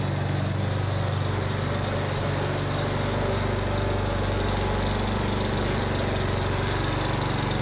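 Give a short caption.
The 1979 Toro 826 snowblower's 8 hp Briggs & Stratton single-cylinder engine running steadily.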